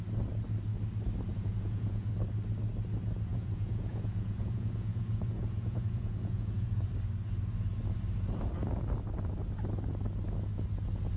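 Motorized watercraft engine running at a steady drone, with a deep low hum and wind and water noise over it, a little rougher about nine seconds in.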